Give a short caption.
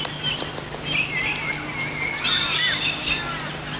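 Several birds chirping and calling in short rising and falling whistles, over a faint steady low hum.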